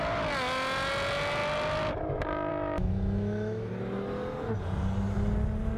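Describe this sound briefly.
Nissan GT-R R35's twin-turbo 3.8-litre V6 through a full titanium Armytrix exhaust, revving hard in a series of runs. The pitch climbs in long pulls as the car accelerates away, and in several sharp rev blips it rises and falls quickly.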